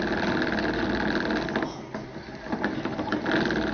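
A young hamster running in his exercise wheel, which spins with a steady, rapid whir. The sound dips briefly about two seconds in, then picks up again.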